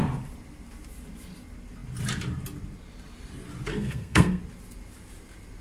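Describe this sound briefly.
Wooden wardrobe doors knocking and clunking as they are handled, in three sharp knocks.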